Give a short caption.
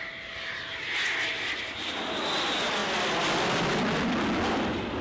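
Eurofighter Typhoon jet engines as the fighters pass low overhead coming in to land.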